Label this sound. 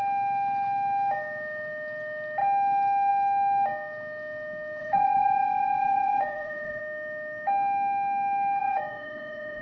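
level crossing alarm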